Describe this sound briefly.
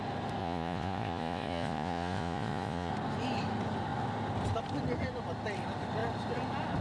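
Steady road and engine noise heard from inside a moving car, with faint voices now and then.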